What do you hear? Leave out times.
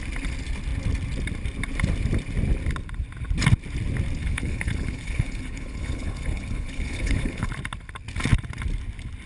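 Mountain bike riding fast down a dirt trail: a steady low rumble of wind on the camera microphone and tyres on dirt, with a few sharp knocks over bumps.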